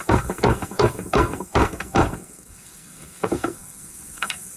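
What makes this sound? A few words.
hydraulic cylinder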